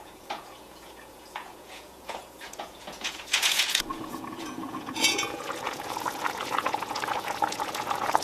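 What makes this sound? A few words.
boiling soup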